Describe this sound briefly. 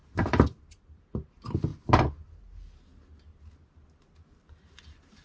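Tailor's shears and jacket fabric handled on a worktable during thread tracing. About eight scattered knocks as the shears and hands meet the table, with soft rustling of fabric and pulled thread in between.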